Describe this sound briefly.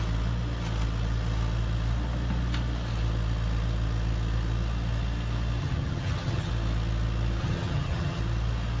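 Heavy engine idling steadily with a low, even hum, the engine sound that goes with the toy cable excavator and dump truck at work.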